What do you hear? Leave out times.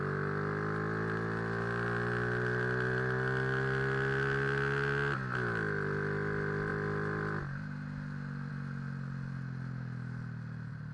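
Honda C70 with a 122cc race engine and Keihin PWK 28 mm carburetor, ridden hard.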